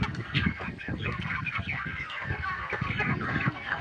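A flock of village chickens clucking and calling, with many short overlapping calls throughout.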